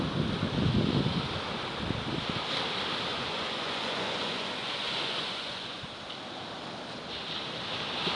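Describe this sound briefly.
Small knee-to-thigh-high waves breaking and washing up on a sandy beach.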